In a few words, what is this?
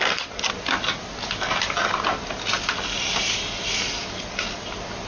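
pouring grain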